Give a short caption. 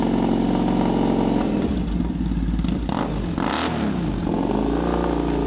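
Triumph Bonneville T120's 1200 cc parallel-twin engine idling steadily.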